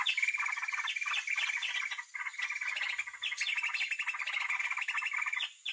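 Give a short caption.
Green leafbird (cucak ijo) calls from a bird-trapping lure recording of fighting calls: a loud, dense, rapid chatter of repeated notes that runs almost without pause, with a few very short gaps.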